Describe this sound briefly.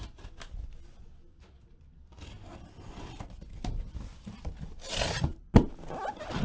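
A cardboard shipping case being opened and the shrink-wrapped boxes of trading cards inside slid out and stacked. The sounds are scraping and rubbing of cardboard and plastic wrap, and sharp knocks as boxes are set down.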